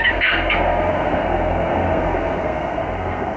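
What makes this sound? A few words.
puppy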